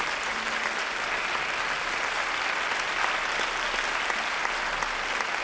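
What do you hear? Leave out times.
Audience applauding in a concert hall.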